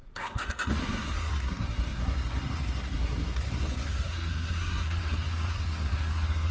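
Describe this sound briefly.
KTM Adventure motorcycle's parallel-twin engine started with the electric starter.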